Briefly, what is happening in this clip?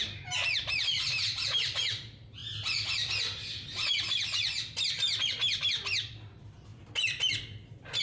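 Lutino Indian ringneck parakeet squawking.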